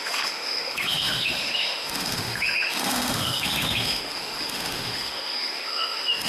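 Sparrows and European goldfinches bathing in shallow water, beating their wings to wash mites from their feathers: about five short bursts of splashing and wing flutter, with brief chirps between them. A steady high insect-like whine runs under it.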